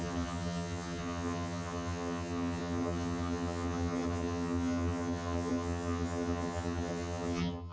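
Steady rushing hum of a running kitchen appliance, cut off abruptly near the end.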